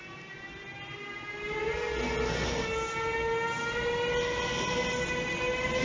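Siemens Vectron electric locomotive passing close with an intermodal freight train: a whine of several tones that rises slowly in pitch, over wheel-on-rail rumble that gets much louder about one and a half seconds in as the locomotive draws level.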